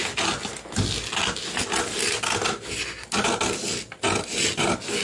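Scissors cutting through brown kraft pattern paper for a sewing pattern: a run of irregular short snips with the paper rustling between them.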